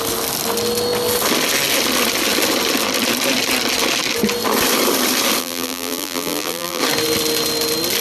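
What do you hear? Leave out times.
A Bissell upright vacuum with a TurboBoost brush runs on carpet: a steady motor hum with lower tones that waver in pitch.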